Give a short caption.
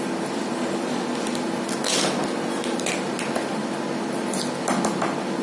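Scattered light taps, clicks and rustles of pens and paper being handled on a desk.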